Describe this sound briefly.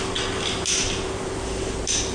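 Packing tape on a cardboard box being slit with a hand-held cutter: short scrapes and rustles of blade, tape and cardboard.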